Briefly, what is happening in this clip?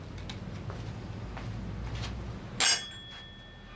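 Metal clutch parts of a Honda PCX 125 scooter clinking as they are handled.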